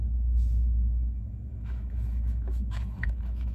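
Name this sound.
resin parts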